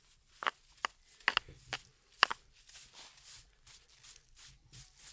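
Soft hand brush swept in quick, irregular strokes over freshly pointed lime mortar in a stone wall, brushing the loose crumbs off the joints as the final finishing pass: a run of short scratchy swishes, with a few sharper clicks among them in the first half.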